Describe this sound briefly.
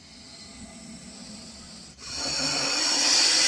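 Russell's viper hissing loudly, like a pressure-cooker whistle.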